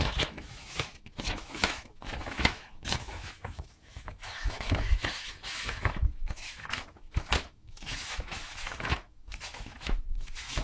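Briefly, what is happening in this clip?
Thin pages of a large hardcover book being turned quickly one after another: a rapid, irregular run of papery swishes and flutters, with occasional low thumps as pages land and hands press on the book.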